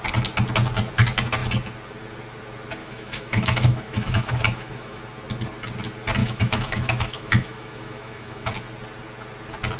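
Typing on a computer keyboard in several short bursts of key clicks, with pauses in between.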